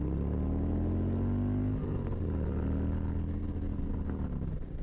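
Harley-Davidson Dyna Fat Bob's V-twin engine accelerating under the rider. Its pitch climbs, drops once about two seconds in as at an upshift, climbs again, then eases off near the end.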